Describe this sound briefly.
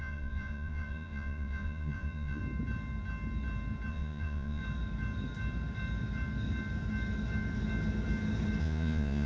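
Grade-crossing warning bell ringing steadily, with a rapid pulsing ring.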